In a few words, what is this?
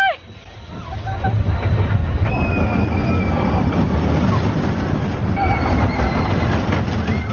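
roller coaster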